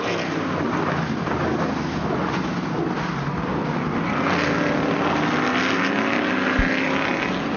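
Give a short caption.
Several Stadium Super Trucks race-truck engines running hard.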